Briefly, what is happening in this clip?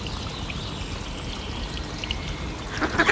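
Young mallards feeding from a metal bowl: a dense, rapid clatter of bills dabbling and pecking at food.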